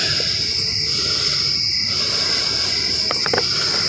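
Crickets trilling steadily in the background, with a few light clicks near the end as the plastic mating nuc is handled.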